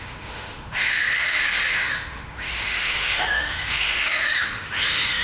night-cat-fight
Tonight, about 0:30 GMT+2 while recording in the middle of the woods (only 2 houses around) 2 dogs were harassing some cat.
The cat is alive and safe right now (9 hours since recording have passed)
Recorder: h1n + windshield.
cat, night, dog, woods